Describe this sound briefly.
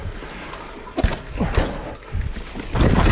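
Mountain bike rolling fast down a dirt trail: tyre noise with the bike rattling and knocking over bumps.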